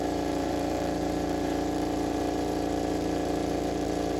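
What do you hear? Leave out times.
KTM RC16 MotoGP bike's V4 engine running on a warm-up, steady at idle.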